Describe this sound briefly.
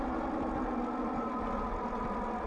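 The 1,000 W rear-hub motor of a Mokwheel Obsidian fat-tire e-bike whining steadily under full throttle on a steep climb, its pitch creeping slightly upward, over a low rumble of wind and tyres.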